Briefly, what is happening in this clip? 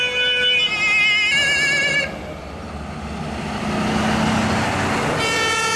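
Several two-tone sirens of German emergency vehicles (Martinshorn) sound together at different pitches as a convoy of ambulances and trucks drives past.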